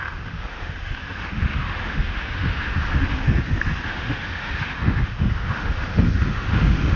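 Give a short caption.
Mountain bike riding a dirt singletrack: wind buffeting the action-camera microphone over the rolling tyres, with a steady rumble and frequent small knocks and rattles from the bike over bumps.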